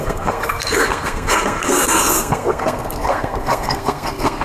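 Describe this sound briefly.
Close-miked eating: chopsticks clicking and scraping against a ceramic bowl as rice is shoveled into the mouth, mixed with wet chewing and lip smacks in an irregular run of short clicks.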